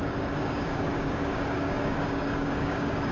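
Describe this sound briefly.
Cessna Citation M2's twin Williams FJ44 turbofans at takeoff power, heard inside the cockpit.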